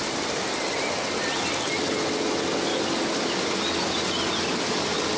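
Outdoor ambience: a steady hiss with a few faint, high bird chirps through the middle. A low steady hum comes in about one and a half seconds in.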